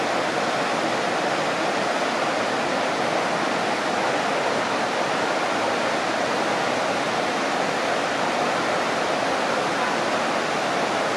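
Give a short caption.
Whitewater of a low, rocky river waterfall and its rapids rushing steadily, a constant full-bodied wash of water noise.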